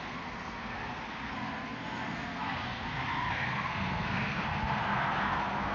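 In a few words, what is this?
crane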